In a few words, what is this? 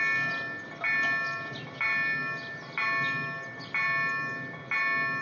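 crossing bell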